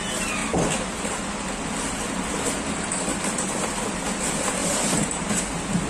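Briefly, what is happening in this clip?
A foil-lined polyester thermal delivery bag being handled: the fabric and foil lining rustle and crinkle, with scattered knocks as stiff PP boards are fitted inside.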